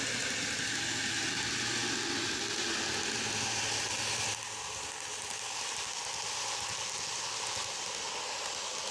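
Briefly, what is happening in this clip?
N-gauge model train running on plastic track: a continuous whirring, rattling run of motor and wheels.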